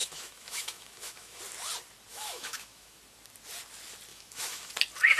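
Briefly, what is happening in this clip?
Pembroke Welsh Corgi puppy chewing and tugging a fabric plush toy, giving faint scratchy rasps and rustles.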